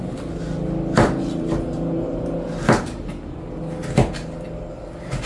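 Chef's knife slicing bell pepper on a plastic cutting board: three sharp knocks of the blade hitting the board about a second and a half apart, then a quick run of lighter cuts near the end, over a steady low hum.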